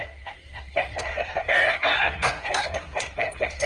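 Chickens clucking in short, choppy calls, with a few sharp clinks of a metal spoon against a steel mixing bowl as a leafy salad is tossed.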